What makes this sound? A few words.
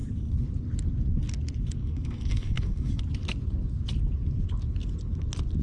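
fishing reel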